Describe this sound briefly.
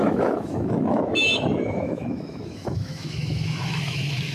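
Road traffic and engine noise along a town street.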